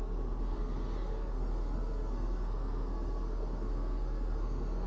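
Steady cabin noise of a 2022 Hyundai Tucson's climate-control fan blowing, over a low rumble. The climate control shows Lo and is not responding to its touch controls.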